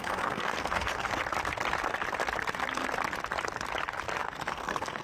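Many schoolchildren applauding together, a dense and steady clatter of hand claps.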